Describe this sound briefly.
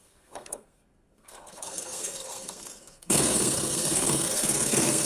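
Meena sewing machine stitching a cloth hem.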